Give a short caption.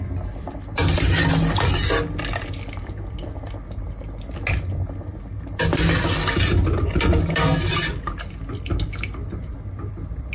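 A metal slotted skimmer clinks and scrapes against a stainless steel stockpot in several short bursts, with broth splashing and dripping back, as boiled lamb pieces are lifted out.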